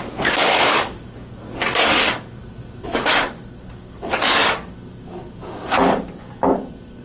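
Red handheld fire extinguisher discharged through its hose in six short hissing blasts onto a small fire in a tray. The first blast, about half a second in, is the longest and loudest, at about half a second; the last ones are shorter.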